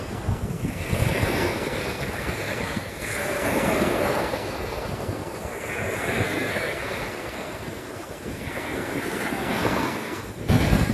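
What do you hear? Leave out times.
Surf washing on a beach.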